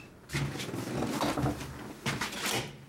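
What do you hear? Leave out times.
An apartment front door being unlocked and opened: several sharp clicks and knocks from its lock and handle, the first one loudest, with low rustling in between.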